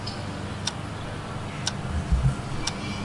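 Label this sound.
clock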